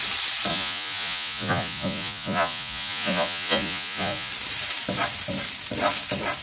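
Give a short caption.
Sliced onions sizzling in oil in a non-stick frying pan as they soften, stirred and pushed around with a wooden spatula. A steady hiss runs throughout, with frequent short scrapes and taps of the spatula against the pan.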